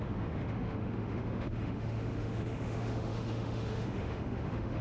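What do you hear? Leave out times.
Kawasaki Z900's inline-four engine running steadily at road speed, heard from the rider's seat, with wind rushing over the microphone.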